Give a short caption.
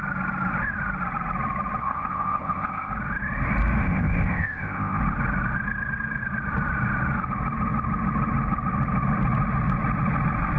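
Motorcycle engines running on the move, heard from a riding motorcycle in a group of motorcycles and scooters. The engine pitch rises and falls with changes of throttle.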